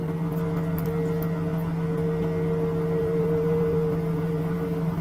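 A steady low hum with a faint hiss and no other sounds.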